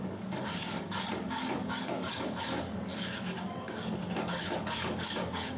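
A spoon scraping and stirring a dry, crumbly mix of milk powder and seed powder in a kadhai, in repeated rasping strokes several times a second, while the powder is being mixed into sugar syrup.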